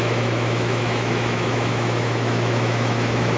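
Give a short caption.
10-inch bar rolling mill's roll stands and drives running with a loud, steady drone and a deep hum, while a hot steel bar is rolled through them.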